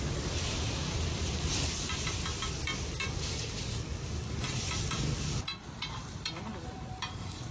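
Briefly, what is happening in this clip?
Metal spatula striking and scraping a flat iron tawa griddle while pizza kulcha is pressed and chopped on it.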